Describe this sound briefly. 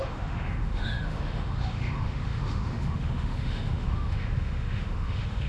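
Spotted dove cooing.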